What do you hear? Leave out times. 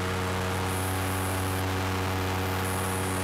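Paramotor engine and propeller running loud and steady close to the microphone.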